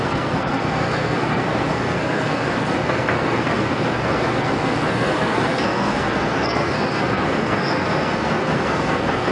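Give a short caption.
Heavy construction machinery and trucks working: a steady, loud din of diesel engines and rumbling equipment, with faint short high squeals coming and going throughout.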